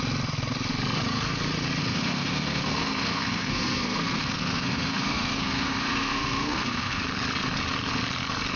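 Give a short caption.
Husaberg FE570's single-cylinder four-stroke engine running under throttle, picked up by a helmet-mounted camera.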